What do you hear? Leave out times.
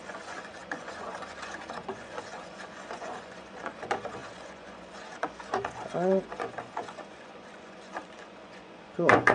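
A metal spoon stirring baking soda into water in a plastic tub, making many small irregular clicks and scrapes against the tub.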